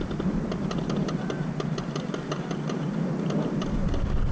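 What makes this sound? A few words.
paintball marker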